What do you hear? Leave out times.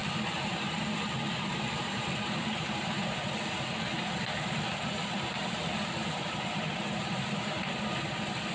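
Lamb chops sizzling steadily in a hot grill pan.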